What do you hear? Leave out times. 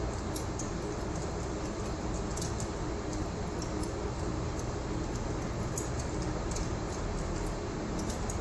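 Wood fire burning low on a fireplace grate, giving faint, irregular crackles over a steady low hiss.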